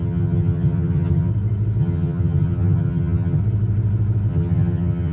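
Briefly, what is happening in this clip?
The 5.3-litre LS V8 (Corvette cam and heads, headers) swapped into a 1949 Chevy 3100 pickup, idling steadily and loud, with an even low exhaust note and no revving.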